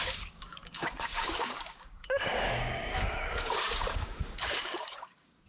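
A hooked snook splashing and churning at the water's surface as it is fought on a rod, in uneven bursts that die away about five seconds in.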